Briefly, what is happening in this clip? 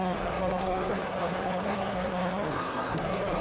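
Sport motorcycle engine running at steady road speed under a heavy rush of wind on the onboard camera's microphone.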